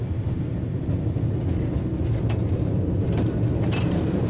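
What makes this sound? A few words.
cable car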